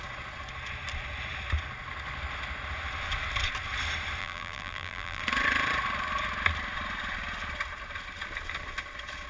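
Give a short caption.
Dirt bike engine revving up and easing off over rough singletrack.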